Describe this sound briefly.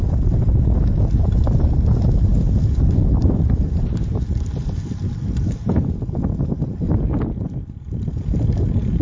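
Wind buffeting the microphone: a loud, uneven low rumble that swells and dips throughout.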